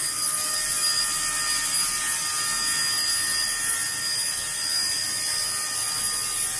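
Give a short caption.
XK K110 micro RC helicopter's electric motors and rotor giving a steady high whine in flight.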